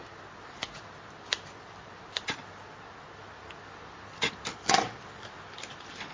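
Scattered sharp clicks and light knocks of kitchen utensils and dishes being handled, about a dozen in all, with the loudest cluster about four and a half seconds in.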